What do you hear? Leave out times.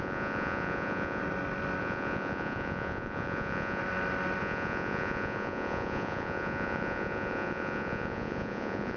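Kawasaki Z1000 inline-four with a straight-piped 4-into-1 exhaust, running steadily at highway cruising speed, about 120 km/h, with wind rushing over the rider.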